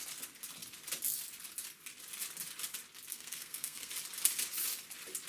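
Packaging crinkling and rustling as it is handled, in irregular crackles, with a louder crackle a little before four and a half seconds in.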